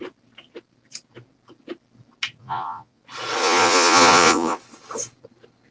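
Close-miked chewing and wet mouth clicks of someone eating noodles, with a loud rushing noise lasting about a second and a half in the middle.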